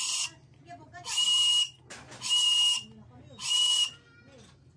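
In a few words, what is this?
whistle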